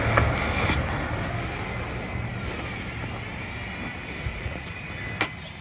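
Low, steady outdoor rumble that slowly fades, with a faint steady high tone over it and a single click near the end.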